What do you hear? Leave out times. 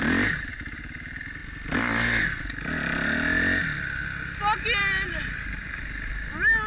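Kawasaki KX250F single-cylinder four-stroke dirt bike engine running and revving while ridden.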